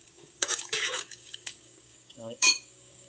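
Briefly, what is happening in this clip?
A spoon knocking and clinking against a metal cooking pot as it is stirred: a handful of sharp separate clinks.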